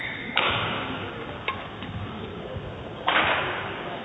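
Two short swishing sounds, about three seconds apart, over a quiet hall, with a faint click between them.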